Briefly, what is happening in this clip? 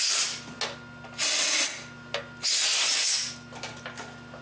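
Three short bursts of spray hissing as the oil is cleaned off a freshly reamed Dunlop brake caliper piston, with a few small clicks between them.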